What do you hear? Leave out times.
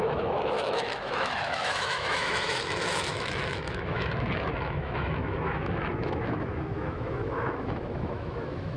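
F-16 fighter jet taking off on full afterburner.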